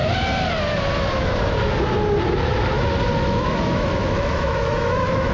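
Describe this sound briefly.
FPV quadcopter's brushless motors and propellers whining steadily, the pitch wavering up and down as the throttle changes.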